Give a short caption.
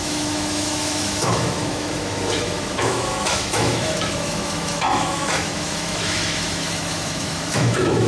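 A wall angle roll forming machine running with a steady hum.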